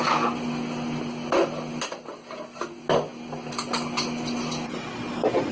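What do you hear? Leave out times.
Scattered clicks, taps and knocks of plastic coffee maker housings and small parts being unscrewed and handled with screwdrivers.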